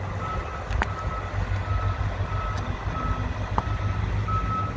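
A vehicle's warning beeper sounding a steady string of short high beeps, roughly two to three a second, over an idling engine's low rumble. A couple of sharp metal clicks come from a screwdriver prying the battery's cell connector caps loose.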